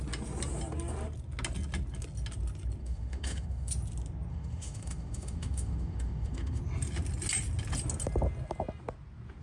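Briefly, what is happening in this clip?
Keys jangling with scattered clicks and knocks of handling as the bus is readied to start.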